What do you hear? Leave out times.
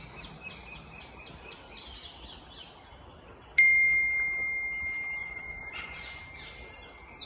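Woodland birds singing and calling, with varied short phrases and trills.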